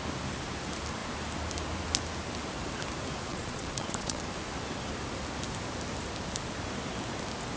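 A burning sneaker in open flames: a steady rush of fire with scattered sharp crackles and pops, the loudest pop about two seconds in.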